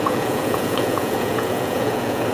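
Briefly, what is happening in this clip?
Hot oil in a deep fryer bubbling and sizzling steadily around a battered Leberkäse roll just put in to fry.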